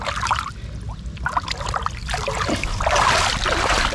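Water splashing in irregular bursts, loudest in a spell of about a second near the end: a hooked fish thrashing at the surface as it is brought in.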